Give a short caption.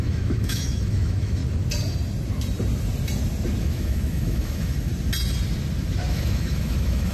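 Freight cars (tank cars and covered hoppers) rolling past close by.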